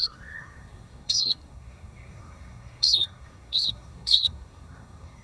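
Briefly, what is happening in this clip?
Eurasian siskin calling.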